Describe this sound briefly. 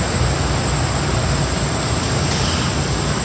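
Steady forest background hiss with a thin, constant high-pitched insect drone.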